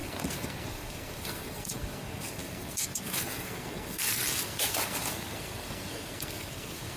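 Scattered light clicks, taps and rustles of a bird trap being set by hand: a red plastic basket and small wooden trigger sticks handled, with string, on sand. The handling is loudest in a cluster a little past the middle, over a steady hiss.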